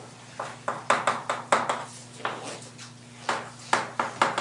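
Chalk writing on a blackboard: an irregular string of sharp taps and short scratchy strokes as a formula is written, over a faint steady electrical hum.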